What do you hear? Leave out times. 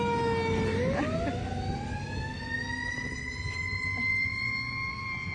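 Emergency vehicle siren wailing.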